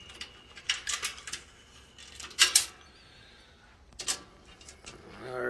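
Steel tape measure being handled and pulled out against a metal brooder deck: a few scattered clicks and knocks, the sharpest about two and a half seconds in.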